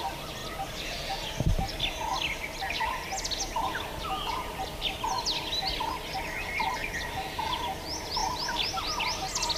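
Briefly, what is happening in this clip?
Outdoor ambience of many birds chirping and calling.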